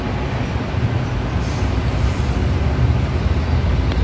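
Mitsubishi Fuso FM215 truck's 6D14 inline-six diesel engine running with a steady low rumble, growing slightly louder toward the end.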